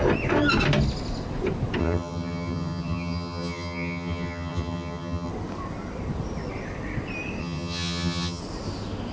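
Birds chirping and singing outdoors, with a loud clattering rattle about a second in and a short rustling scrape about eight seconds in as a bike is handled in a wooden shed.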